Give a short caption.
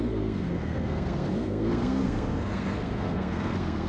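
Dirt bike engine running as the bike is ridden along a dirt track. Its pitch rises and falls again and again as the throttle is opened and closed.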